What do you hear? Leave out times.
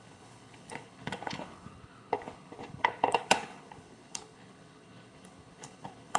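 Hand-assembly sounds.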